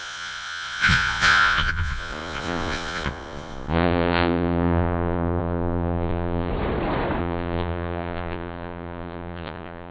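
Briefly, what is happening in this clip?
Volvo crash-test car impacts.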